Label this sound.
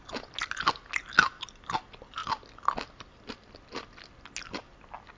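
chewing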